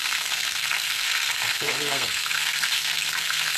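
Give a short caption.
Chicken pieces frying in hot oil in a pan, a steady sizzle with fine crackling; the chicken is already cooked through and browned.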